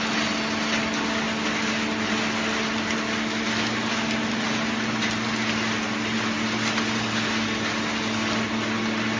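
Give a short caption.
Automatic horizontal baler for plastic bottles running: a steady machine noise with a constant hum, which comes in stronger.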